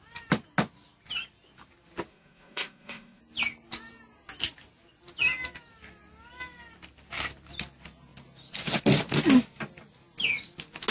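A cat meowing over and over, short high mews that fall in pitch, with a couple of longer rising-and-falling meows about five and a half to six and a half seconds in. Sharp clicks and taps come between them, the loudest cluster about two-thirds of the way through.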